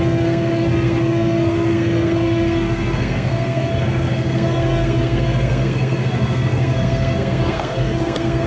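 Steady electrical hum with a few faint steady tones from a powered-up but idle Haas VF-9 CNC vertical machining center. One of the higher tones fades out about two and a half seconds in and comes back faintly later.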